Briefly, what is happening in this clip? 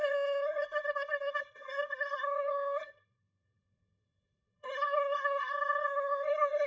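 A 12-inch Jericho ram's-horn shofar blown.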